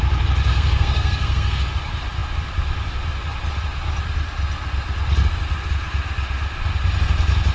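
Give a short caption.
Ducati motorcycle engine running under way at road speed.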